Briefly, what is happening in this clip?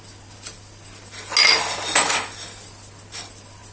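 Metal fork and knife clattering against a glass dessert plate while a slice of kunafa is cut and served.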